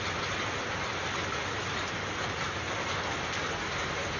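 Rain falling steadily on a flooded street: an even, unbroken hiss of drops on standing water.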